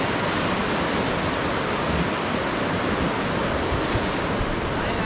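Rushing whitewater of a river rapid around the raft: a loud, steady hiss of moving water.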